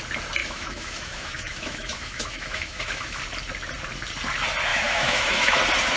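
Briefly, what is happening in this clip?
Pork butt sizzling in the hot juices of a cast iron Dutch oven as it is flipped onto its fatty side.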